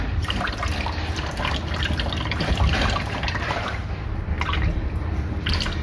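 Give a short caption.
Tap water trickling into a stainless steel kitchen sink, with small splashes and drips as a live eel is rinsed and wriggles in the water.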